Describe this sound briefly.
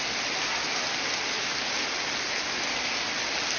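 Heavy rain falling steadily onto a wet paved floor, with a stream of rainwater running off a roof and splashing onto the ground.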